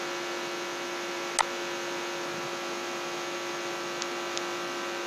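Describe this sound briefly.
Six sharp, single computer mouse clicks at irregular intervals, over a steady low electrical hum from the recording.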